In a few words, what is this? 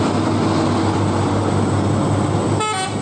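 truck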